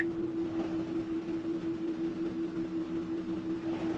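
Steady electric hum inside a Tesla as it slowly reverses itself into a diagonal parking space under auto park, with one short high beep just after the start.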